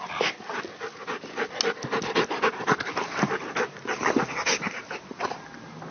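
Dogs wrestling in play: quick panting with many short, irregular scuffs and clicks of their bodies and jaws.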